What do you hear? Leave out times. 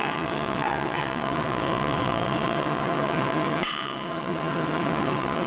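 High-frequency plastic welding machine running with a steady hum and mechanical noise.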